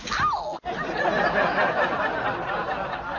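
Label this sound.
laughter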